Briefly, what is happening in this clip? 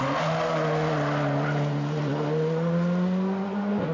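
Skoda Fabia R5 rally car's turbocharged four-cylinder engine pulling hard, its pitch rising steadily as it accelerates out of a bend, with tyre noise as the car slides.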